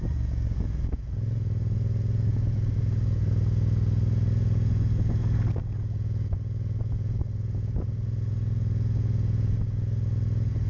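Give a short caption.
Yamaha MT-07 Tracer's 689 cc parallel-twin engine running at low speed on soft beach sand.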